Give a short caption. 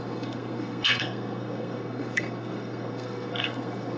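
A series of short clinks and taps of glassware, with brief splashes of liquid, as a measured shot of spirit is poured into a mixing glass. The taps come unevenly.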